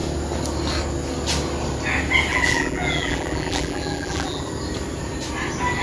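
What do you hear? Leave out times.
Rooster crowing and other birds calling, with a few faint sharp clicks between them.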